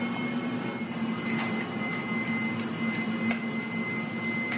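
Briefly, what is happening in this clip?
Steady drone of foundry machinery with a high whine and occasional clicks and knocks.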